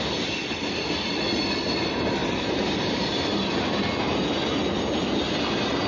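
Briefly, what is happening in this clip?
A CSX freight train's cars rolling steadily past on the rails, with short high wheel squeals now and then.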